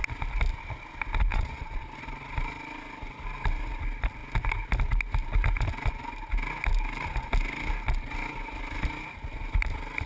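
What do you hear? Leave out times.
Honda CRF450X dirt bike's single-cylinder four-stroke engine running steadily under way, mixed with heavy wind buffeting on the microphone. Frequent small knocks and rattles come from the bike jolting over the rough dirt track.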